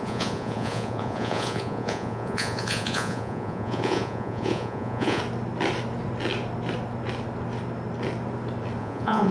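Takis Fuego rolled tortilla chips being chewed: irregular crisp crunches, several a second, thinning out toward the end. A short vocal sound comes just before the end.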